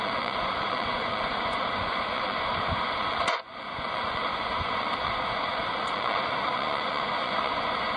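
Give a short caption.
Steady hiss of static from a President Lincoln ham radio receiver.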